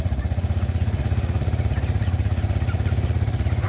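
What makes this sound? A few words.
ATV engine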